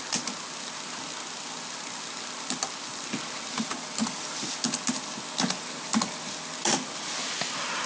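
Laptop keyboard keys being typed in short, irregular clusters of clicks, with a pause of about two seconds near the start and one louder key press about six and a half seconds in.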